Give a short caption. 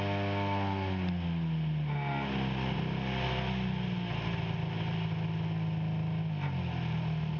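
DA-100 twin-cylinder two-stroke gas engine of a 40%-scale Super Cub RC float plane, heard loud and close from an onboard camera. It runs at high throttle.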